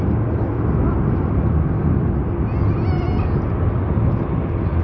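Boeing 787-9 Dreamliner's jet engines running at taxi power as the airliner turns on the ground: a steady low rumble with a hiss over it.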